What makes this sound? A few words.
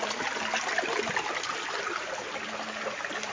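stream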